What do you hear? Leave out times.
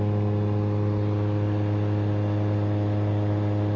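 CFM Shadow microlight's two-stroke engine droning steadily in flight, one even pitched note with many overtones.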